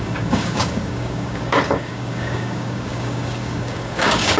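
Plywood insert plates handled on a wooden workbench: one sharp wooden knock a little over a third of the way in, then a quick run of clacks and knocks near the end as a plate is picked up.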